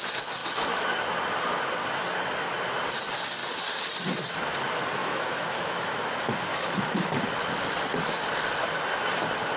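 Fishing reel buzzing in two bursts while a hooked steelhead is played: one burst of about a second at the start, a longer one of about a second and a half just before halfway. A few light knocks follow later.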